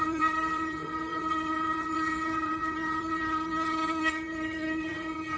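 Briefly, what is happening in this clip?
Multi-spindle 4-axis CNC router carving wooden furniture legs: several spindles whine in steady high tones over the noise of the bits cutting wood.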